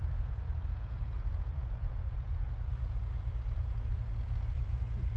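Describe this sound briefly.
Tractor engines approaching, led by a Ford 6610, their diesel running growing steadily louder as they near.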